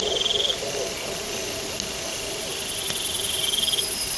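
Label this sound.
crickets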